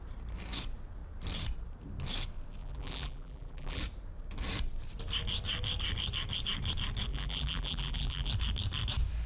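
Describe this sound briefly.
Needle file rasping against the neck of a small porcelain perfume bottle, faint. It comes in runs of quick short strokes.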